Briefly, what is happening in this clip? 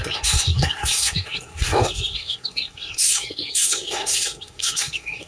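Small birds chirping faintly.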